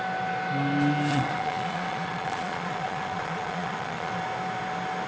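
Regeni BK-350S BGA rework station's upper and lower hot-air heaters running mid-heating cycle: a steady blowing hiss with a steady whine through it. A short low hum sounds about half a second in.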